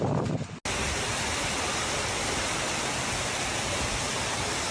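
Heavy rain pouring down: a dense, steady hiss that starts abruptly about a second in, after a short low rustle.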